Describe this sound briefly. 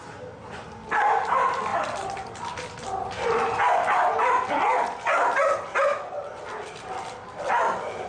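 Many dogs barking and yipping together without a break, the continuous din of a shelter's kennel block.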